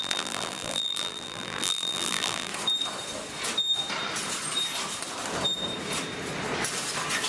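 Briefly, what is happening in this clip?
Automatic reinforcing-mesh resistance welding machine running.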